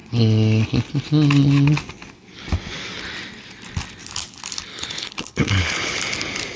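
Cellophane shrink wrap on a CD jewel case crinkling and tearing as it is cut and pulled open, with many small crackles. It is loudest near the end. A short laugh comes about a second and a second in.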